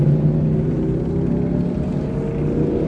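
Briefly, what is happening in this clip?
Several tanks driving across the field, their engines running together in a continuous low din. The engine pitches slowly rise and fall as the tanks move.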